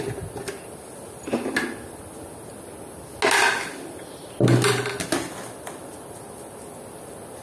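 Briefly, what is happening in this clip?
Light clinks and taps of a spatula against a plastic blender jug and a metal baking tray as batter is poured and scraped into the tray.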